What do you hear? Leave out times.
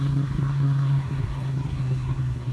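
Road traffic.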